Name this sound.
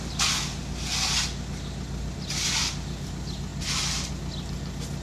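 broom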